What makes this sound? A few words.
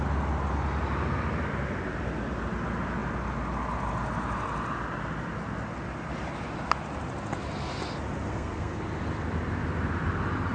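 vehicle engine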